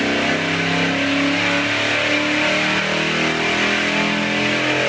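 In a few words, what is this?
V8 engine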